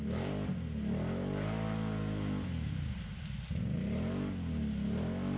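Quad bike (ATV) engine revved up and down repeatedly, its pitch climbing and falling two or three times, as the machine bogs down in deep mud and water with its wheels churning: it is stuck.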